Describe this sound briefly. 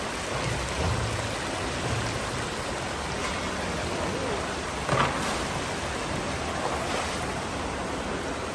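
Steady sizzling and bubbling of meat cooking in a giant plov cauldron.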